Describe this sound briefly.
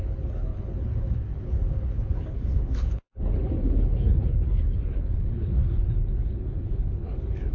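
Steady low rumble of an Amtrak passenger train running at speed, heard from inside the coach.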